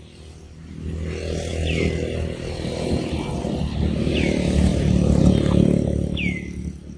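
A motor vehicle's engine passes by, growing louder to a peak about five and a half seconds in and then fading. A bird repeats a short call that falls in pitch, about every two seconds.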